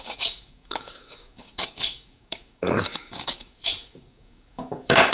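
Stanley 12-in-1 multi-tool's steel chisel blade being sharpened: a series of short, irregular metal scraping strokes, with a sharp scrape about three and a half seconds in and a longer one near the end.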